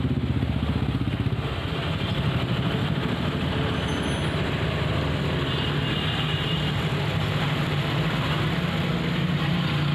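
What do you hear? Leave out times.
Steady street traffic with a low engine hum, and several brief vehicle horn toots now and then.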